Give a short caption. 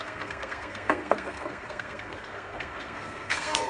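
Automatic bottle labeling machine running steadily, glass jars on its conveyor clicking against each other now and then.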